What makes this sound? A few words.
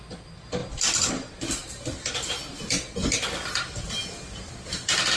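earbuds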